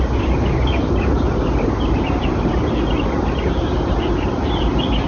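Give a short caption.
Small birds chirping in woodland: many short, high chirps overlapping throughout.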